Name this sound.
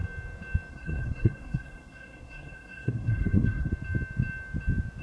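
crossing bell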